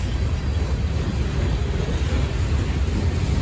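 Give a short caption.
Freight train of tank cars and covered hopper cars rolling past: a steady low rumble of steel wheels on the rails.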